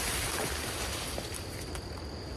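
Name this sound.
cut vegetation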